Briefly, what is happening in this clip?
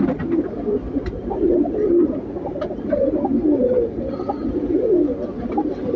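Several domestic fancy pigeons cooing, low overlapping coos throughout, with a few light clicks.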